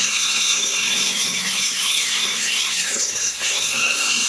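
Corded electric drill boring into a concrete wall, its motor whine wavering up and down in pitch as the bit bites. The pitch dips sharply about three and a half seconds in, then the drill runs up again to a steady whine and starts to wind down at the very end.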